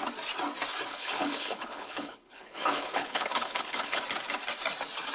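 Wire whisk beating a thick batter of soy milk and flour in a stainless steel bowl: rapid, steady scraping and clinking strokes against the metal, with a short pause about halfway through.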